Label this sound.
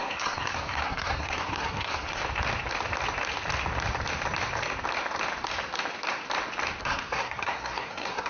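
crowd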